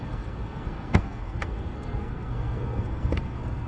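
City street traffic heard from a moving bicycle: a steady low rumble of vehicles, broken by three sharp clicks, the loudest about a second in.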